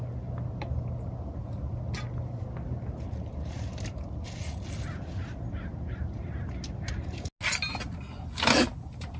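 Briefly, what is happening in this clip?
Outdoor ambience.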